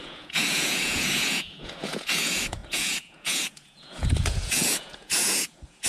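Aerosol spray-paint can spraying paint onto a tree branch: one long hiss of about a second, then a run of six or so short bursts. A low thump about four seconds in.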